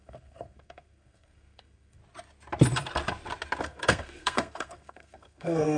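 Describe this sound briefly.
Irregular clicks, knocks and rattles of a miter saw's clear plastic blade guard and its metal linkage arm being fitted back on by hand.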